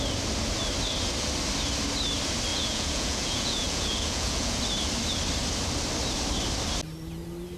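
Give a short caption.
Outdoor ambience: a steady background rush with small birds chirping repeatedly and a faint low hum underneath.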